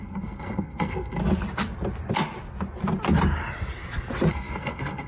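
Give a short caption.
Plastic molding panels on a Chevy Suburban's rear barn door being pulled off by hand, their retaining clips letting go with several sharp clicks and snaps.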